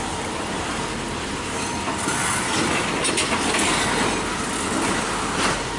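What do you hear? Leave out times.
Freight cars rolling past on adjacent tracks: steel wheels clacking over rail joints with frequent knocks and a steady rumble, a thin wheel squeal at times, and a low steady hum underneath.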